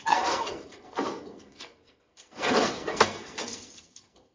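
Scraping and knocking on the rusted sheet-metal body of a wrecked Plymouth Satellite as it is handled and climbed on, in several rough bursts with two sharp knocks about two and a half seconds in.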